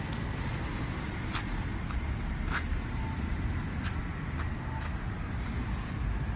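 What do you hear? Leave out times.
Steady low rumble of city street traffic.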